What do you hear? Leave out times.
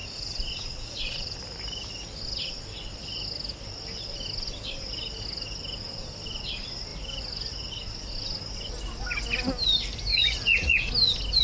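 Bush ambience: insects trilling in a steady pulsing chorus.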